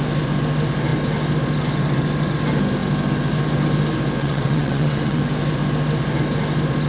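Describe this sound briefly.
Steady machine hum of the rolled ice cream cold plate's refrigeration unit.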